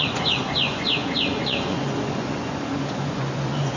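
A songbird singing a quick run of downslurred whistled notes, about four a second, that stops a little before halfway through. A faint steady low hum runs underneath.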